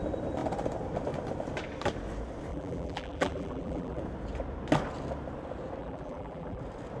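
Skateboard wheels rolling over stone plaza paving, with three sharp clacks of the board against the ground, the loudest about four and a half seconds in.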